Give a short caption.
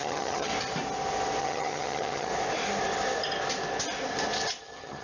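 Manual tray sealing and cutting machine running with a steady mechanical hum and hiss, with clicks and clatter as its tray is pulled in by the handle.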